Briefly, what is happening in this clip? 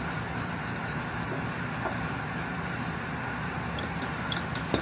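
Steady mechanical hum and hiss at an even level throughout.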